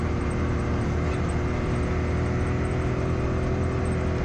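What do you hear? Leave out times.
Can-Am Maverick X3 side-by-side's turbocharged three-cylinder engine running at a steady trail pace.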